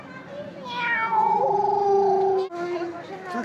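Domestic cat meowing: a short call, then one long drawn-out meow lasting nearly two seconds, falling slightly in pitch, and a brief call after it.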